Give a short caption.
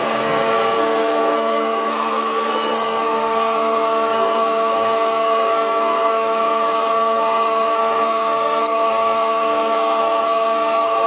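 Workshop machine running steadily, a constant motor whine made of several steady tones.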